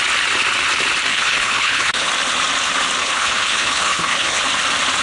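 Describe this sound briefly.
Whole chickens deep-frying in a wok of hot oil: a steady sizzle, with light clicks and scrapes of a metal spatula turning them.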